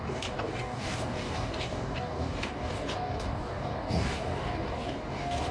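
Steady low background rumble with a few faint scattered clicks and taps of a screwdriver working against metal parts in a car's engine bay.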